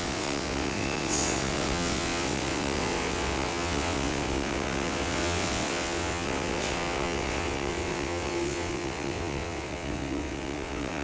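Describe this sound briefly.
Two MTR M-train electric multiple units running through a station over a steady rumble of wheels on rail. In the first part a traction-motor whine rises in pitch as one train accelerates away.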